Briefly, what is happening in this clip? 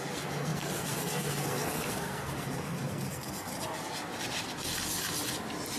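Tissue paper rubbing over an RTX 2060 Super's GPU die and circuit board in quiet repeated strokes, wiping off a smear of thermal paste.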